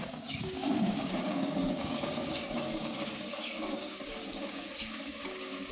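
Water running steadily from a tap into a container as it is filled, an even rushing sound.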